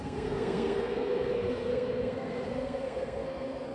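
Subway train moving alongside the platform, its electric traction motors giving a steady whine that rises slightly in pitch over the first couple of seconds, over rumbling rail noise.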